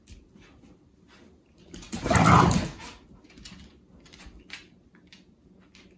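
Dogs at rough play: one loud dog vocalization about one and a half seconds in, lasting about a second, with faint clicks of claws on the tile floor around it.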